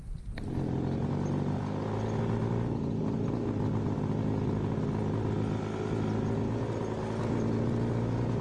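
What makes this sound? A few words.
motorcycle engine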